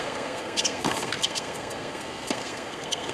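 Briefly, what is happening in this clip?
Tennis ball struck by rackets in a point.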